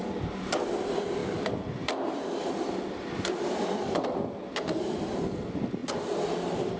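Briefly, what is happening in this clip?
Skateboard wheels rolling on the curved rusted steel of large full-pipe rings, with repeated sharp clacks and knocks of the board against the steel.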